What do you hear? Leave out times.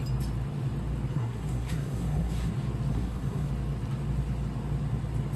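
Seafood grilling on a wire grill over a small tabletop charcoal brazier, with a faint sizzle and scattered sharp pops and ticks, over a steady low hum.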